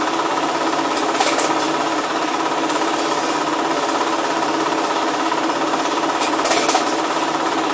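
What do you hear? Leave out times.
Single 8 cine projector running: a steady, rapid mechanical clatter over a motor hum.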